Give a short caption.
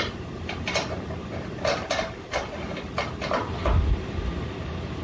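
Steel suspension parts clinking and knocking as a 4-link bar and its bolt are worked into a frame bracket by hand: a run of short metallic knocks.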